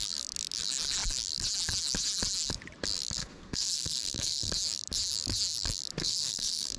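Fly reel's clicker buzzing loudly as fly line is pulled off it by hand, in long pulls with short breaks about two and a half seconds in and near the end, with light knocks from handling the rod and reel.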